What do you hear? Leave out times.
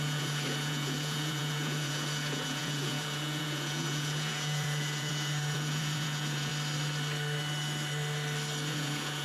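CNC 2535 mini router running its job: the spindle motor hums steadily, while the stepper motors give short whining tones that switch on and off and change pitch as the axes move.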